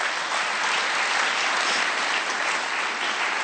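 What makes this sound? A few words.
audience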